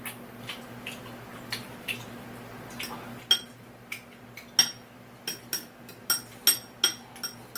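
Eating utensils clinking against dishes: light taps at first, then about ten sharper, ringing clinks in the second half, over a steady low hum.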